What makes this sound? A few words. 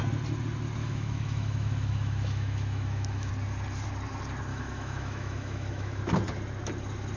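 car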